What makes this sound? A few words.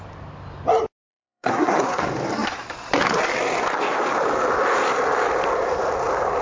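skateboard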